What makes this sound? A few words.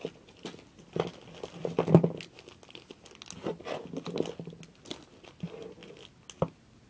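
plastic bag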